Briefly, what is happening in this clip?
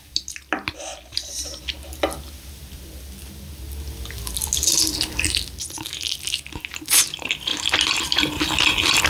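Close-miked eating sounds: slurping and chewing saucy Buldak fire chicken noodles, with wet mouth sounds and chopsticks stirring the noodles on the tray.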